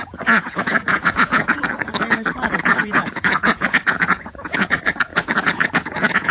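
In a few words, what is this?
duck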